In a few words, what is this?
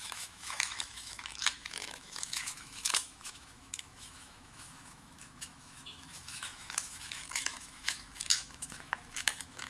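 paper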